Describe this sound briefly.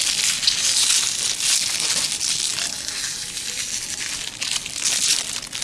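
Aluminium foil being crumpled and peeled open by hands.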